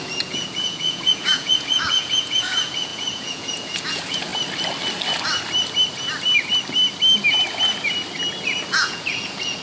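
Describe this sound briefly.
Birds calling.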